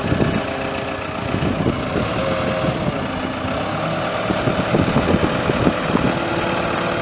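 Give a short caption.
The Cummins B3.9 four-cylinder diesel of a 1999 SkyTrack 10542 telehandler running as the machine drives slowly.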